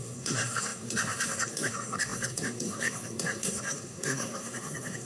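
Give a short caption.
Stylus tapping and scratching on a tablet screen as words are handwritten.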